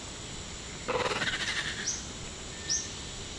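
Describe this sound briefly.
Nature-sound ambience.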